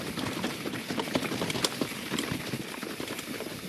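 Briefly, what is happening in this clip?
YT Jeffsy 27 mountain bike descending a wet, rocky, root-strewn trail: tyres rolling over wet leaves and dirt, with frequent knocks and rattles as the bike goes over roots and rocks.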